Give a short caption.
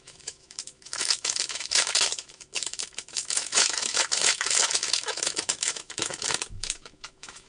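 Foil wrapper of a baseball card pack being torn open and crinkled by hand.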